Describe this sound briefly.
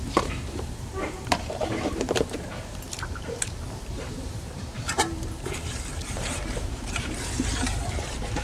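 Scattered clinks and knocks of a metal ladle and spoon against bowls and steel pots, with brief stirring and sloshing of liquid.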